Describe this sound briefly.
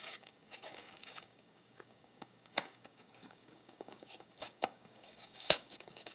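A Re-Ment blind-box package being opened by hand: plastic packaging tearing and crinkling in fits and starts, with a few sharp clicks.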